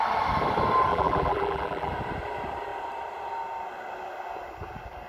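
A 4268-series electric multiple unit passes at speed, its wheels clattering over the rails. It is loudest about a second or two in, then fades steadily as it moves away, with a whine that fades out about three and a half seconds in.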